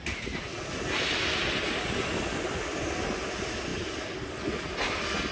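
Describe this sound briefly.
Machinery running.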